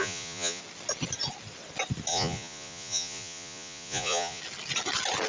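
Metal spatula clinking and scraping against a kadai while turning egg pakoras frying in oil: scattered light knocks and clinks.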